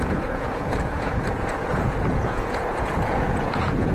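Steady wind rush on an action camera's microphone while cycling, mixed with the rumble of bicycle tyres rolling over brick paving and a few faint clicks.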